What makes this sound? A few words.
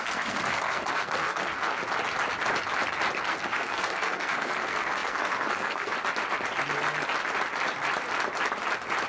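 applause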